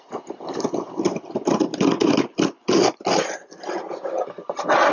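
Cardboard mailer box being opened by hand: the lid and flaps scraping and rustling in a string of irregular short bursts.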